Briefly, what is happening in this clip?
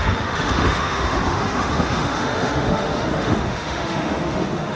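Airliner flying overhead: its engines are a steady rumble with a faint whine that slowly fades.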